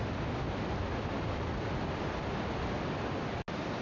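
Ocean surf breaking on a rocky shore with wind, a steady rushing noise. The sound cuts out for an instant about three and a half seconds in.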